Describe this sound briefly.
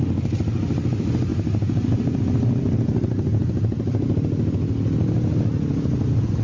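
An engine running steadily at close range, its pitch drifting slightly up and down.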